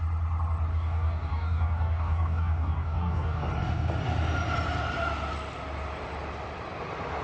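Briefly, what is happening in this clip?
WDG4 diesel locomotive's two-stroke EMD engine drones loudly as it passes close by. Its passenger coaches follow with steady wheel-on-rail rumble and brief wheel squeal on the curve.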